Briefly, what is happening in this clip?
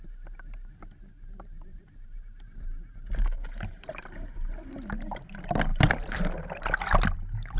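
Underwater water noise with scattered clicks and knocks.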